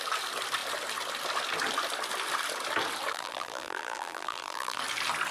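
Water running steadily from a bathtub spout and splashing into the tub near the drain, as the pressure left in the line is bled off after the supply has been shut off. A single short click about halfway through.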